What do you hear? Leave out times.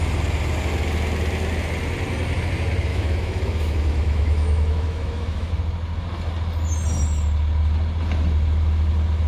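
Automated side-loader garbage truck running, its engine a steady low drone, while the hydraulic arm dumps a recycling cart into the hopper and sets it down.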